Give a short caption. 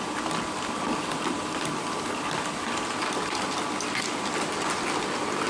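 TT-scale (1:120) model train rolling past: a steady faint hum with light, irregular clicking of the wheels over rail joints and points.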